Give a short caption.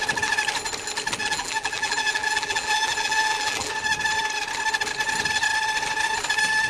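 Bicycle rattling over cobblestones, the wire front basket and frame clattering in a fast, dense chatter.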